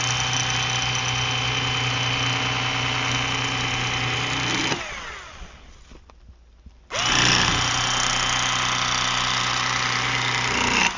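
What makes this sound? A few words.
electric fillet knife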